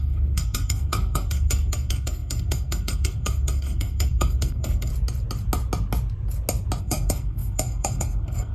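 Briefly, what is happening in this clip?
Metal palette knife scraping, smearing and tapping through thick paint on a smooth surface: a dense run of quick, sticky scratches and clicks, broken by a few short pauses.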